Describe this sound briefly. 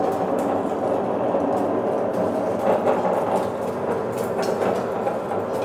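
Large twist drill cutting into a steel sprocket on a Monarch engine lathe: the lathe running with a steady cutting grind and many small metallic clicks.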